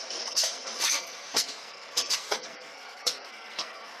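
Automatic rivet insertion machine running: its air-driven stations and indexing table make about eight sharp metallic clacks at uneven intervals over a steady hiss.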